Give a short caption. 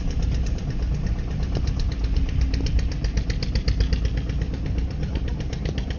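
Open-air ambience at a cricket ground.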